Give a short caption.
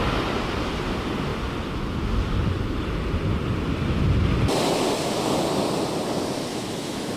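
Ocean surf washing onto a sandy beach with wind, picked up by an on-camera Rode shotgun microphone with a furry windshield.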